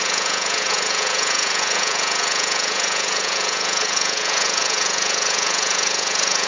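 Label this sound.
engine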